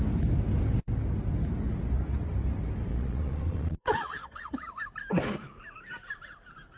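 A steady low rumble of background noise that stops abruptly about three and a half seconds in, followed by a high warbling tone that wavers rapidly up and down, with a short hiss partway through.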